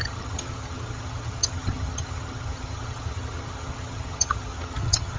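A few faint, scattered computer mouse clicks over a low steady hum.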